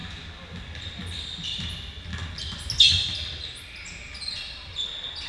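Basketball game on a court: a ball bouncing and sneakers squeaking on the floor, with a sharp, loud sound about two and a half seconds in.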